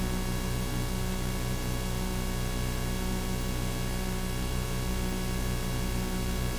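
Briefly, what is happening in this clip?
Steady electrical hum with hiss on an otherwise silent audio track; no other sound.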